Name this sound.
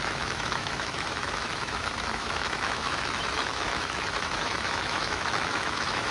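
rain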